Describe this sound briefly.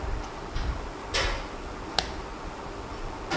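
Needle-nose pliers gripping and snapping the threaded sides off a brass bicycle nozzle: a string of separate sharp clicks and snaps.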